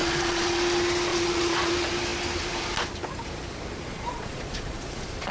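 Small 12-volt pump watering a vertical garden: water running and trickling down through the plant pockets as a steady hiss, with a low steady hum that stops about two and a half seconds in, followed by a single sharp click.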